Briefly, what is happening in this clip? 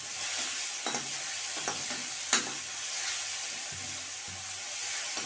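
Masala sizzling in oil in a metal kadhai, with a metal spatula scraping and clicking against the pan as it is stirred.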